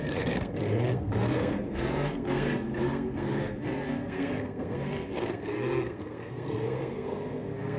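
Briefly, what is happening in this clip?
Lowered Chevrolet Silverado pickup drifting and doing burnouts: its engine revs hard, the pitch rising and falling again and again, over the rush of spinning, smoking tyres on asphalt.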